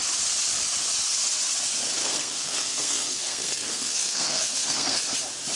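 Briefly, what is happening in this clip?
Compressed-air blow gun on an air hose, hissing in one long continuous blast as it blows off a timing belt cover. It starts abruptly at the outset and holds steady, with a few brief dips.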